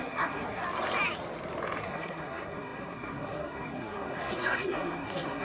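Yak-52's nine-cylinder radial engine and propeller droning steadily as the aerobatic plane flies by overhead, with a public-address commentator's voice in the background near the start and just before the end.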